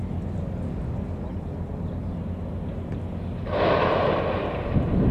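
Steady low rumble of wind on the microphone by open water. Nearly four seconds in, a sudden loud rushing hiss breaks in for about a second and a half and then dies away.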